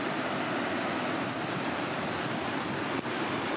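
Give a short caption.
Steady rushing of the flood-swollen Takahashi River, churning with white water after heavy rain.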